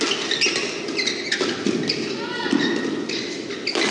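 Court shoes squeaking on the badminton court mat, with footsteps and scattered sharp taps over the steady murmur of a large indoor hall.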